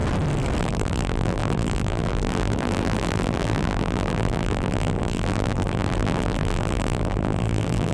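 Steady rushing noise and rumble picked up by a small camera strapped to an electric RC airplane as it rolls out along asphalt on its landing wheels: wind on the microphone mixed with the wheels running on the pavement.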